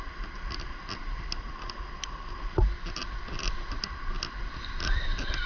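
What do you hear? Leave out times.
Spinning reel being cranked to retrieve a lure, its gears giving a steady whirring whine that wavers in pitch with the cranking. Three sharp knocks come through it.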